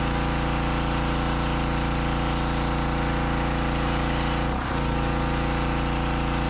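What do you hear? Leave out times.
Harbor Freight 2500 PSI pressure washer's 160cc gasoline engine running steadily under the spray.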